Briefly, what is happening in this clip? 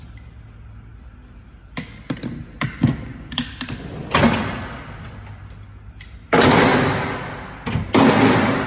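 Metal tools and car parts clinking, rattling and knocking as they are handled.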